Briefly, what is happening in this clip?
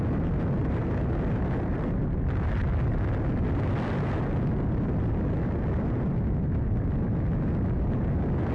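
Airflow rushing over the onboard camera's microphone on a gliding RC sailplane in flight: a loud, steady rush of wind noise that swells and eases now and then.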